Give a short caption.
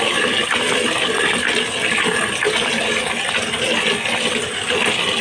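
Milk squirting into a plastic bucket as a cow is milked by hand: a steady run of quick spurts hissing into the milk.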